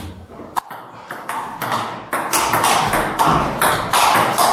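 Table tennis ball clicking sharply off the bats and the table in a rally, the clicks coming thick and fast from about halfway in.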